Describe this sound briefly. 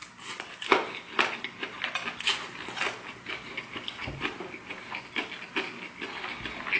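Chewing crispy fried chicken and pulling the meat off the bone by hand: faint, irregular crackles and small clicks from the crunchy crust.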